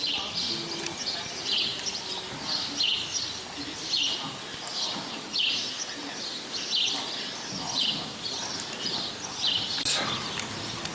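Horse trotting under saddle on sand arena footing: soft rhythmic hoofbeats, with a short high sound recurring about once a second and a sharper click near the end.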